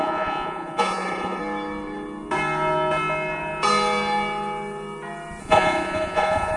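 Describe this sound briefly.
A five-bell church peal tuned in E-flat (E♭, F, G, A♭, B♭), bronze bells cast by Giorgio Pruneri of Grosio and by Luigi and Giorgio Ottolina, swinging and ringing.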